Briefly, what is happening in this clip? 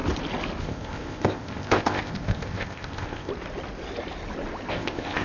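Water sloshing and lapping around a half-sunk fishing boat.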